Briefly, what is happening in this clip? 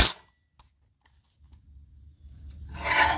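Intermittent knocks, clicks and clatter of metal parts, screws and a nut driver being handled over a small condenser coil's sheet-metal frame and fan housing on concrete, with a faint low hum behind them.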